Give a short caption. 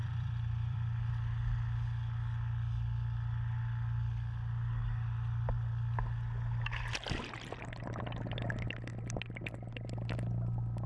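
A small engine running steadily with a low, even hum.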